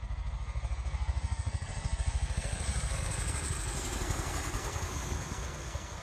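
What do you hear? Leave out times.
Boeing CH-47 Chinook tandem-rotor helicopter making a low pass.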